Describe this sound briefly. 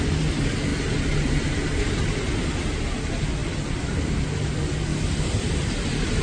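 City street traffic on a wet road.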